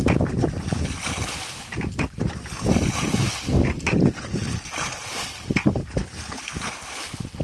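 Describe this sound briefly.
Plastic bucket bailing muddy water out of a shallow rice-field pool.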